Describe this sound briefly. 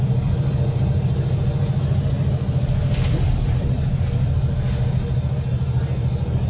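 Double-decker bus's rear-mounted Cummins L9 inline-six diesel engine running steadily under load at road speed, heard from the rear seats as a continuous low drone with road noise and a few brief rattles.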